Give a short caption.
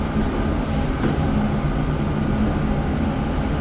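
Newark AirTrain monorail car running along its guideway, heard from inside the car.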